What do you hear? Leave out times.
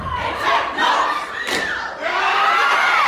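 A shouted chant from a step team.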